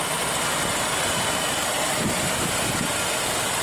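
Steady outdoor background hiss, with a few faint soft thumps about two seconds in.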